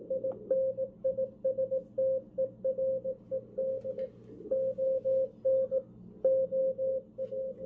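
Machine-sent Morse code (CW) from W1AW's code practice transmission on 160 meters, heard through a shortwave SDR receiver: a single steady beep keyed on and off in dots and dashes at about 18 to 19 words per minute, over faint band hiss.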